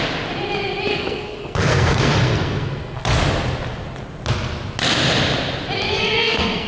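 Volleyballs being hit and bouncing on a hardwood gym floor: a sharp smack every second or two, about six in all, each ringing on in the gym's echo. The loudest come about one and a half seconds in and near the end.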